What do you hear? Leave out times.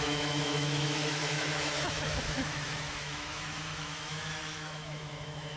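3D-printed quadcopter with four Emax MT3515 brushless motors and 15-inch propellers hovering close by: a loud, steady propeller hum made of several tones.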